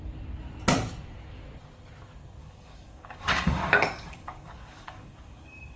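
Kitchenware clattering on the worktop: one sharp knock about half a second in, then a quick cluster of clinks and knocks in the middle, as the plate and cleaver are handled.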